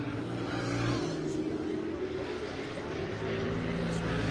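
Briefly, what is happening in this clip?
A field of Limited Late Model stock cars racing around a short oval at full throttle.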